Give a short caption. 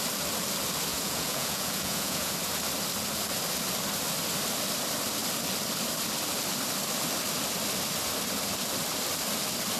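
Whitewater rushing and churning over rock in a river rapid.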